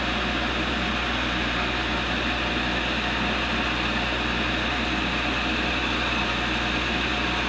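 Tool and cutter grinder running steadily, its motor and spinning wheel making an even whir with no cutting going on.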